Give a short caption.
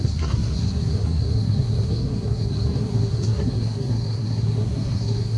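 A steady low hum with a few constant tones in it, and a faint, steady high-pitched drone above it.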